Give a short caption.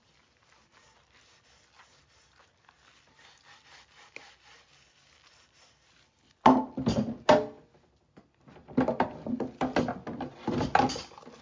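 Dishwashing at a stainless steel sink.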